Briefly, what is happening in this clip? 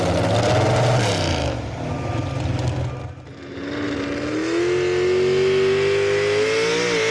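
Super stock 4x4 pulling truck's engine at full throttle down the track.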